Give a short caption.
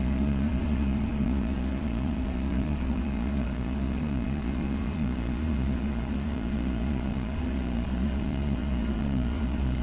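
A steady mechanical hum with a constant low drone tone and a fainter higher tone above it, holding level throughout.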